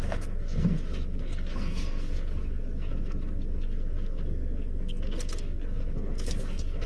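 A man's soft mouth sounds: chewing and sipping a drink through a straw, with small clicks here and there, a little louder about half a second in. A steady low hum runs underneath inside the car cabin.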